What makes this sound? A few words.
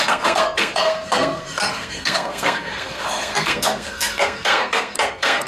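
clatter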